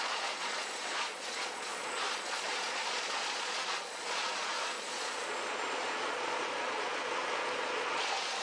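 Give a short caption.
Engine-driven disc wood chipper running under load as logs are fed in one after another, chipping them and blowing chips out of its chute. A loud, steady mechanical din with a steady whine, broken by frequent short cracks.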